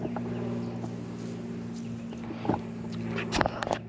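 A steady low mechanical hum, with a few sharp knocks and rustles near the end as a handheld camera is turned around.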